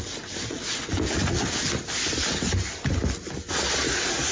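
Cardboard shipping box being handled and opened: the flaps rustle and scrape, with a few light knocks.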